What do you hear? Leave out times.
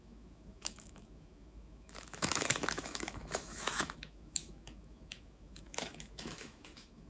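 Thin clear plastic wrapper crinkling and rustling as a daifuku is pulled out of its bag.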